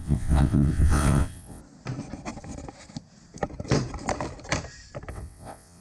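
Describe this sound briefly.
Handheld rotary tool with a cutoff disc cutting a thin metal tube.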